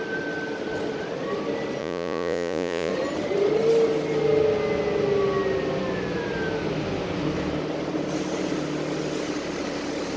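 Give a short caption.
City transit bus in motion, heard from inside the passenger cabin.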